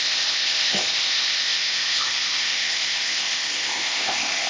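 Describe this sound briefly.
Large log band sawmill running, a loud, steady high hiss, with a few short knocks as logs are handled at the carriage.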